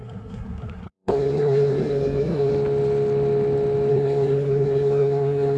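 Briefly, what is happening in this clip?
Boat motor running steadily with a constant whine over a low hum.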